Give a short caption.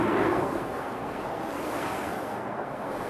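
A hand rubbing and smoothing a cotton bedspread.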